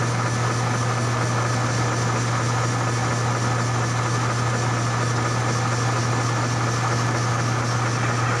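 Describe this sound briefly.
Diaper-making production line running steadily: a continuous low machine hum with a dense, fast mechanical rattle and a few steady whining tones above it.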